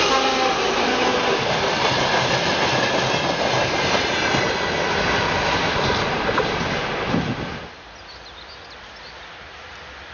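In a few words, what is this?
locomotive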